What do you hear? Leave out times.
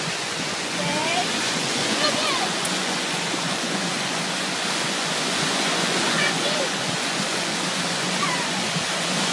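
Small waves breaking and washing up a sandy beach.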